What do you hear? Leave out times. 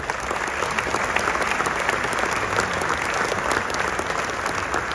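Audience applauding.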